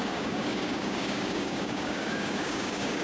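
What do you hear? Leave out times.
Rough inlet water and boat wakes splashing and churning, with steady wind noise on the microphone.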